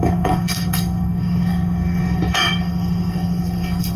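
Light clinks and taps of dishes and utensils being handled, a few in the first second and one sharper clink about two and a half seconds in, over a steady low hum.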